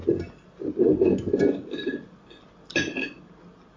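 Knife and fork working against a ceramic plate while cutting meat: a run of muffled low knocks, then a single sharp ringing clink about two and a half seconds in.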